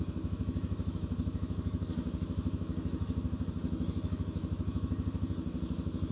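Quad bike (ATV) engine idling steadily, an even, fast pulse that doesn't change.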